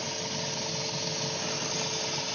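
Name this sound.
airbrush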